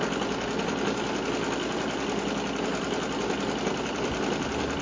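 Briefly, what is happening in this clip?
Home sewing machine running steadily at speed for free-motion embroidery, its needle stitching rapidly through a baseball cap and stabilizer.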